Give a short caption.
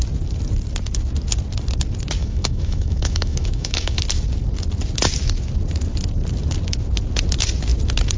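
Wood fire crackling in a fireplace: irregular sharp pops and snaps over a steady low rumble.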